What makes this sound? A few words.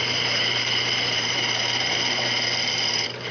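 wood lathe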